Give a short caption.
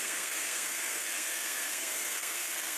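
CNC plasma cutter's torch cutting through metal plate, giving a steady, continuous hiss of arc and air.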